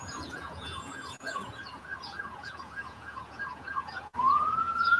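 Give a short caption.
Emergency vehicle siren.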